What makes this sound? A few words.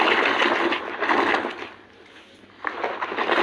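water stirring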